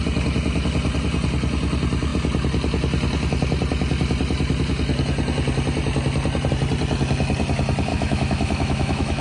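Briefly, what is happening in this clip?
A small engine running steadily at an even speed, with a regular rapid pulse.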